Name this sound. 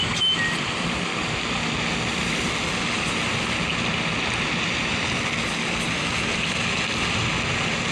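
ambience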